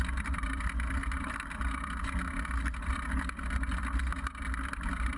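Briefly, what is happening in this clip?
Downhill mountain bike ridden down a stony dirt trail, heard from a camera mounted on the bike: a steady low rumble of wind and knobby tyres over gravel, with constant fine rattling.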